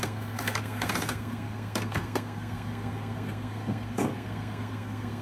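Steady low hum of a room air conditioner running, with a few scattered light clicks and taps over it.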